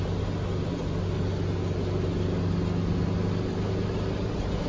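Fire engine's engine running steadily as the truck cruises, heard from inside the cab as a steady low drone.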